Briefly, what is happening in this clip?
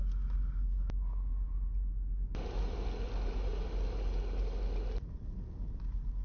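A low rumble runs throughout.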